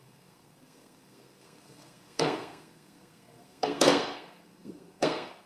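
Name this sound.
anvil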